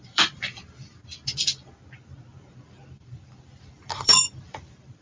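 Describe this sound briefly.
Small hard parts of a studio easel clicking and clinking as they are handled and fitted by hand: a string of light clicks.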